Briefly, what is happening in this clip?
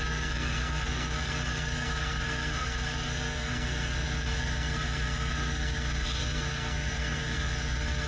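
Arctic Cat Bearcat XT570 snowmobile engine running at a steady cruise, with the track rumbling underneath.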